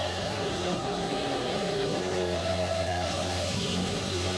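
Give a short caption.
Angle grinder motor driving a sanding drum as a spindle sander, running steadily at high speed with a constant hum, while the edge of a chipboard board is sanded against the spinning drum. The tone shifts a little a couple of times as the board is pressed on.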